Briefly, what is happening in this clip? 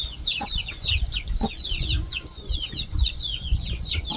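Chickens, mostly chicks, peeping continuously in many quick, high, overlapping chirps, with light taps underneath.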